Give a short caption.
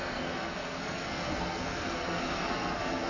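Airbus A400M's four TP400 turboprop engines running steadily with eight-bladed propellers turning as the aircraft taxis on the sand: a continuous propeller drone with several held tones.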